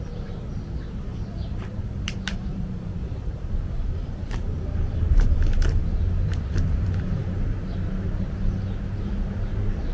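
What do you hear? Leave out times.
Low steady rumble and hum with scattered short, sharp clicks.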